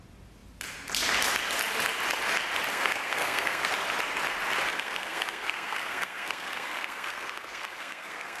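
Audience applauding, breaking out suddenly about half a second in and slowly easing off.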